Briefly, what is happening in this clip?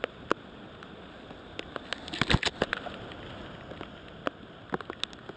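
Rushing whitewater of a flooded river rapid with sharp splashes and knocks as a kayak is paddled through.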